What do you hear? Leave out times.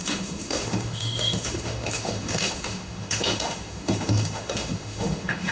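Silicone spatula spreading butter across a nonstick tawa: soft, irregular scrapes and light taps against the pan.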